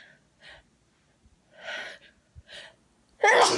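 A woman sneezing: a few short, faint gasping breaths, then a loud sneeze with a falling voiced tail about three seconds in.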